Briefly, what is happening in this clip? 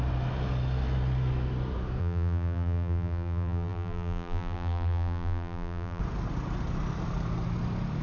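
Road traffic.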